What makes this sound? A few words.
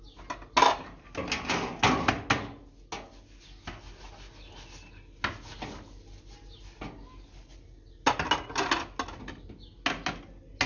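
scraping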